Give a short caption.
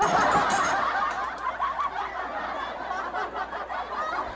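About eight quick taps of a spoon against a balot eggshell, cracking it open.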